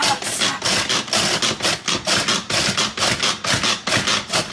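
Pampered Chef manual food processor being pumped rapidly, about four to five strokes a second: the plunger clacking up and down as the spinning blades chop whole Oreo cookies in the plastic bowl.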